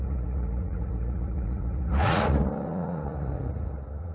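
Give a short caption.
Corvette Z06's supercharged 6.2-litre V8 on a cold start.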